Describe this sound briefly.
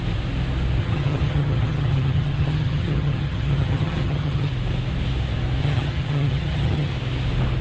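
Sea Ray Sundancer cruiser under way: a steady low drone from its inboard engine, with water rushing along the hull and wind buffeting the microphone.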